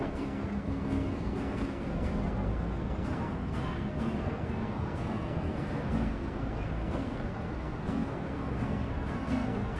neoscenes: guitarist near the Quay